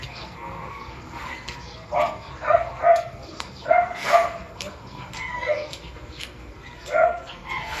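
Short animal calls repeating every second or so, often in pairs, over a quiet background.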